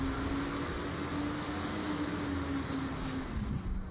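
Steady rushing noise of vehicle traffic, with a faint hum that rises slowly in pitch and stops shortly before the sound cuts off at the end.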